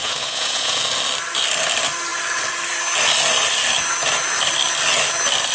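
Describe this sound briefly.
KitchenAid electric hand mixer running steadily, its beaters whirring through thick cake batter in a mixing bowl.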